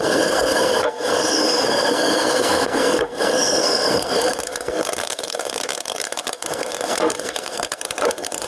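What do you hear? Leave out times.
Consumer fireworks firing at close range from the launch point: a continuous barrage of rapid launch pops and crackles over a steady hiss of spraying sparks.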